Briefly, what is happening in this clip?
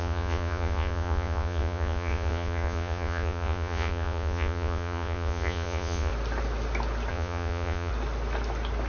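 Pastries deep-frying in hot ghee in a steel pan: a steady sizzle full of small crackles and pops.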